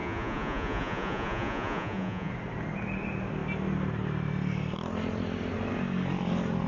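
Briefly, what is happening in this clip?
City street traffic heard from a moving e-bike: motorcycles and motor tricycles running and passing close by over constant road noise.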